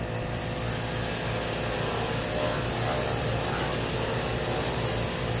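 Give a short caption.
Worx Hydroshot cordless pressure washer spraying water to rinse an engine bay.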